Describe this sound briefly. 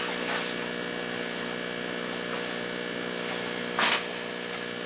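Steady electric hum of a fish-tank pump running, with a few brief splashes as a dip net is swept through the tank water.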